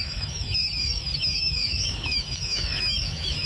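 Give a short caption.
A dense chorus of hundreds of gamebird chicks peeping without pause, many short, high, falling chirps overlapping one another, over a low steady rumble.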